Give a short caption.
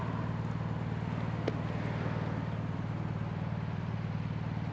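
BMW R 1150 RS boxer-twin engine idling steadily in neutral.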